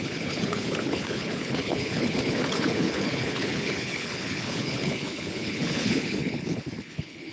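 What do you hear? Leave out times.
YT Jeffsy 27 mountain bike ridden fast on a dirt singletrack: knobby tyres rolling on sandy dirt with the bike rattling and a few sharp knocks over bumps. The rear hub's freehub buzzes while the rider coasts.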